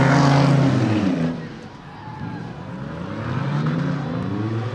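Race car engines running hard on a dirt track. One car passes and falls away in pitch about a second in, then engines rise and fall in pitch again as cars accelerate and lift through the second half.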